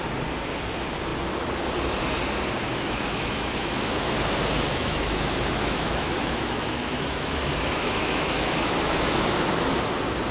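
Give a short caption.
Go-kart engines running as karts lap an indoor track.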